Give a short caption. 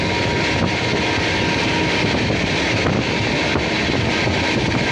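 Passenger train running, heard from its open doorway: a steady rumble of wheels on the rails mixed with wind buffeting the microphone.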